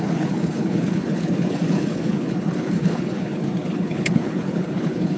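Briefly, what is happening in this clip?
Steady rushing of wind noise over the road and engine drone of a car moving at speed, heard from inside the cabin.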